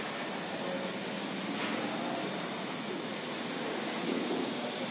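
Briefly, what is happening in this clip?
ATS ELGI automatic rollover car wash running, its water jets spraying: a steady rushing hiss.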